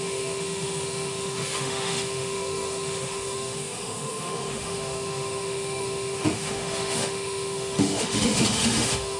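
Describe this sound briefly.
Cylinder vacuum cleaner running with a steady motor whine while carpeted stairs are vacuumed, with occasional short knocks and bumps.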